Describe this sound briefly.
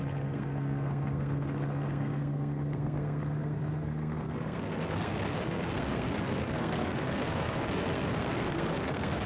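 Golfstream (Parsun) T8BM 8 hp two-stroke outboard motor running under way, with wind on the microphone and water rushing past the hull.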